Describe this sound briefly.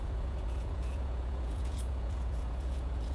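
Steady low hum, with a few faint small clicks and scrapes of a small knife peeling the skin off garlic cloves.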